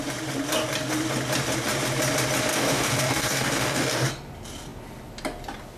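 Vintage Sears Kenmore sewing machine running steadily while sewing a full-width zigzag stitch through denim. It stops suddenly about four seconds in, and a couple of light clicks follow.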